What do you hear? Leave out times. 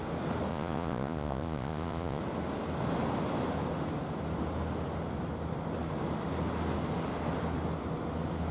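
Steady wash of sea water and wind on the microphone, with a low steady hum underneath.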